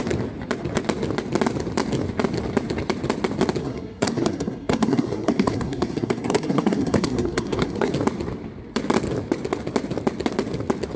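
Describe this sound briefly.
Aerial fireworks display firing in a dense, continuous barrage of rapid bangs and crackling.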